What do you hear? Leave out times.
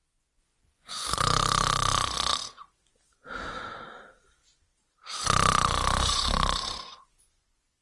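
A person snoring.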